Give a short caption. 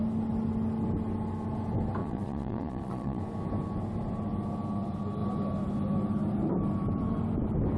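Excavator engine running steadily, with a few sharp knocks.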